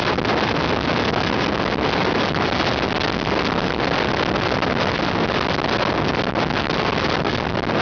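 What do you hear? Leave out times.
Steady rush of wind buffeting the microphone of a moving vehicle, with road and engine noise underneath.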